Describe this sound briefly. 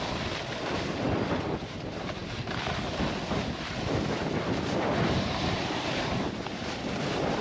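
Wind buffeting the microphone and a snowboard sliding and scraping over groomed snow while riding downhill.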